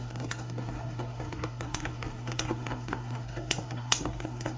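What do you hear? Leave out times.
A small plastic card scraping and clicking along the glued edge of a laptop screen bezel, worked by hand at the adhesive in an irregular run of small ticks and scratches. A steady low hum sounds underneath.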